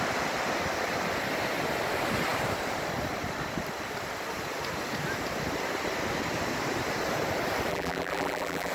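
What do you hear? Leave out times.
Ocean surf breaking and washing up a sandy beach.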